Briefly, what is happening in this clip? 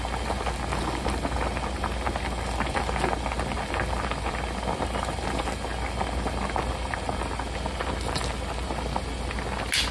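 Blue crab doenjang stew bubbling at a steady rolling boil in a stainless steel pot.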